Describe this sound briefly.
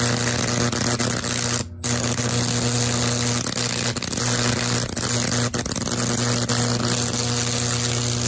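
Microwave-oven transformer humming steadily under high-voltage load while the current arcs and burns through baking-soda-wetted wood between two nail electrodes, with a continuous crackling sizzle.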